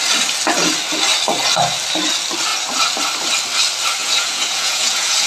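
Onions, curry leaves and ginger-garlic paste sizzling in oil in a clay pot, being sautéed until the raw smell of the ginger-garlic goes. A wooden spatula stirs and scrapes against the pot, with a sharper knock about one and a half seconds in.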